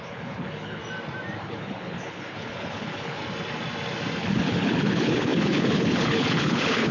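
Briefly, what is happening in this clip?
Single-engine propeller light aircraft passing low overhead on approach to land.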